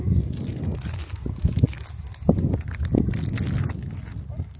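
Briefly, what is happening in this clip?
Wind rumbling on the microphone, with short bits of children's voices and rustling and handling noise as strawberries are picked.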